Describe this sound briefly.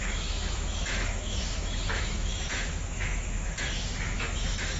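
A steady high insect buzz.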